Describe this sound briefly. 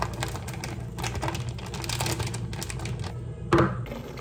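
Kitchen sounds of cooking: scattered clinks and knocks of utensils on plates and a pot, with a wooden spoon stirring a thick stew.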